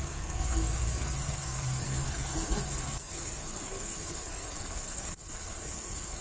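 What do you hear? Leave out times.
Minced beef and green onion sizzling in a frying pan while a silicone spatula stirs them.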